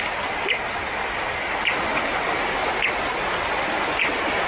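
A steady soft hiss of outdoor ambience, with a short, high chirp from a small calling animal repeating about once a second, four times.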